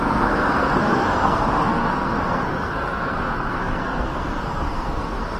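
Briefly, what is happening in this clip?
Road traffic: a car passes close by.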